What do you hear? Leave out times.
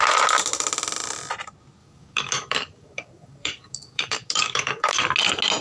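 Marbles rolling and clattering down a HABA wooden marble run, with rapid clicks and clinks as they knock against the wooden track pieces and a small metal bell ringing as they pass through the bell block. This comes in bursts with short pauses between runs of marbles.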